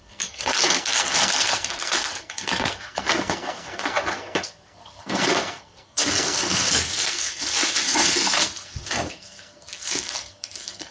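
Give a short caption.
A kitchen knife cutting and tearing open a cardboard product carton, with crinkling packaging and the knocks and scrapes of handling.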